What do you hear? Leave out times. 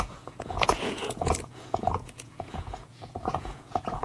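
A dog chewing and gnawing a red rubber bone-shaped toy, with irregular clicks of teeth on the rubber.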